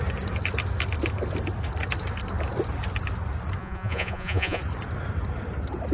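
Spinning reel being cranked to take in line, with irregular clicks and light water sounds over a steady high-pitched hum.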